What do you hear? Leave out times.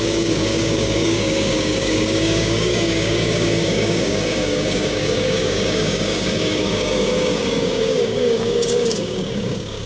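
Kubota tractor's diesel engine running steadily under load while pulling a plow through the field.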